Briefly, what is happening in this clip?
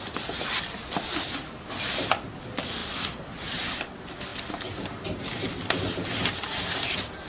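Hands mixing and kneading wheat-flour (atta) dough in a steel plate: irregular rubbing and scraping, with a few sharp knocks against the metal.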